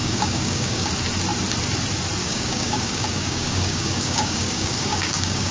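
Vegetables and mashed boiled potato sizzling gently in oil in a kadai, with a few faint clicks.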